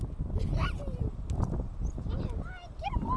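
A small shark knocking against a wooden pier rail as it is swung onto it, over a steady low rumble on the microphone. Short vocal exclamations rise in pitch about half a second in and again near the end.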